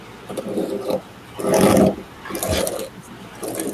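Utility knife drawn along a metal ruler, scoring through a sheet of wood veneer in four scraping strokes about a second apart, the second the loudest.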